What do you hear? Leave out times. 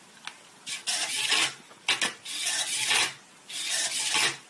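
A 2x2 Rubik's cube-solving robot turning the cube's layers, each move a short rasping clatter of motor and plastic.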